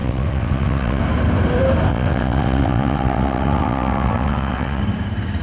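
Steady low outdoor rumble with a faint hiss above it and no distinct events.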